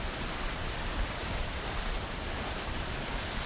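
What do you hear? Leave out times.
Waves and surf washing through the inlet as a center-console boat's outboard engines drone faintly underneath, their pitch wavering.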